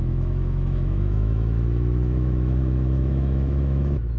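Kawasaki Ninja 1000's inline-four engine running at low road speed, its pitch rising slowly as the bike gently accelerates. The sound drops off abruptly near the end.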